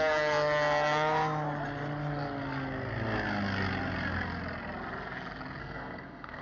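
Aircraft flying low past, its engine noise sweeping down in pitch as it goes by, then trailing off into a broad rushing sound that slowly fades.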